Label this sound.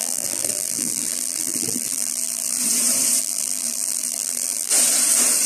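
water tap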